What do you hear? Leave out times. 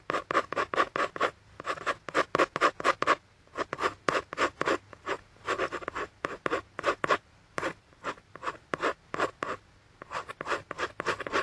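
Pen and pencil strokes scratching on drawing paper. Steadier strokes come first.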